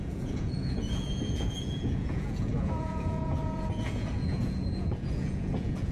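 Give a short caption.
A train running on rails, heard from on board: a steady rumble of wheels with many short, high squeals of wheel on rail.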